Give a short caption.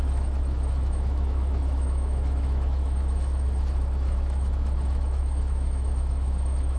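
Light single-engine airplane's piston engine and propeller heard from inside the cockpit, running steadily at low taxi power with an even, low drone.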